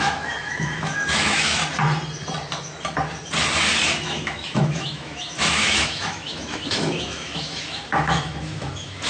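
Raw green banana being sliced on a wooden mandoline slicer: a rasping stroke about every two seconds as the banana is pushed across the metal blade.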